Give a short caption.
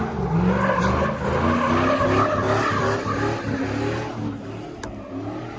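A vehicle's engine revving up and down again and again as its tyres spin and slide on snow and ice in donuts, with brief squealing chirps from the tyres.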